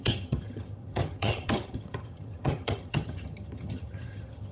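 Hands slapping and pressing a ball of biscuit dough down on a floured wooden board: sharp thuds in three quick groups of three, then a pause.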